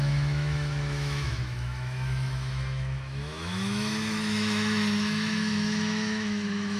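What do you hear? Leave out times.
Old two-stroke snowmobile engine running under way, heard from on the sled. Its pitch rises and falls as the throttle is opened and eased.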